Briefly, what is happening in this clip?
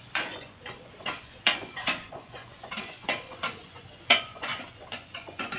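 Metal spatulas tapping, clicking and scraping on a flat steel griddle as pieces of pork offal are cut and turned.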